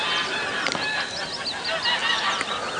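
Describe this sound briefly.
A flock of geese honking over one another, many short calls overlapping, with small birds chirping higher up.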